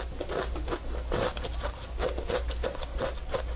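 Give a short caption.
Soft ice dusted with matcha powder being bitten and chewed.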